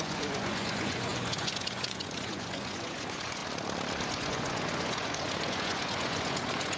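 Piston engines of vintage propeller aircraft running close by on the ground, a steady drone with propeller noise, as aircraft taxi and roll for take-off.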